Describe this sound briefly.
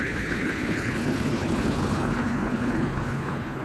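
Aircraft passing overhead.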